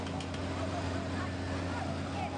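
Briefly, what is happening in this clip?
Steady, loud low drone of fairground machinery running.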